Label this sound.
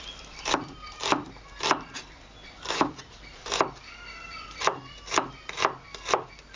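cleaver chopping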